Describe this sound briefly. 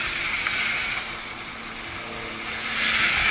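Small quadcopter drone's motors and propellers whining at full throttle as it punches up off the ground and climbs.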